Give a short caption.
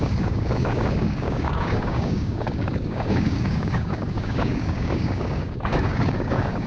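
Wind buffeting the microphone of a camera carried by a moving skier, with the hiss and scrape of skis sliding on groomed snow underneath. The noise is loud and steady throughout.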